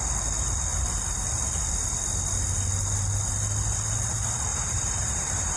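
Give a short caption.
Crickets trilling in a steady, continuous high-pitched chorus, with a low rumble underneath.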